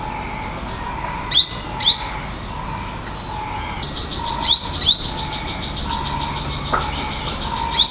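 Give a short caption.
Olive-backed (yellow-bellied) sunbird calling.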